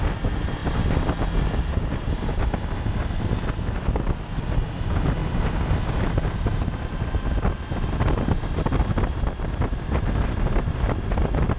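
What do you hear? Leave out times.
Wind rushing over the microphone of a 2016 Honda CB500X motorcycle on the move, with the bike's parallel-twin engine underneath.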